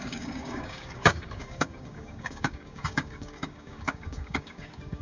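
Stunt scooter rolling over asphalt and concrete, its wheels humming and the deck rattling, with a series of sharp clacks as the scooter hits the ground during tricks; the loudest clack comes about a second in.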